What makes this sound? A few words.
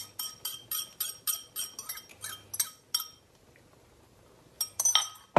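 whisk and bowl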